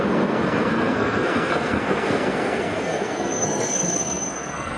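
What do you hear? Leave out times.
Kumamoto City Type 0800 Bremen-type low-floor tram running along street track, a steady rolling rumble of its motors and wheels on the rails mixed with road traffic.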